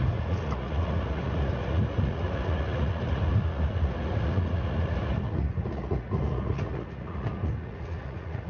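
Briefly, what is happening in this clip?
Renfe Alvia train rumbling as heard from inside a passenger coach, rolling slowly out of a station and picking up speed, with scattered knocks of the wheels over rail joints.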